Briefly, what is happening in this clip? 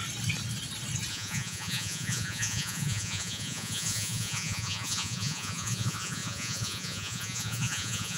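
Continuous light splashing and crackling of water in a concrete fish pond, with a low steady rumble beneath.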